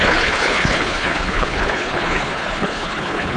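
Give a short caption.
Steady rush of falling water in a mountain gorge.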